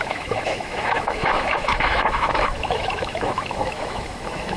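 Sea water lapping and splashing around a camera held at the surface, with a cluster of sharper splashes between about one and two and a half seconds in.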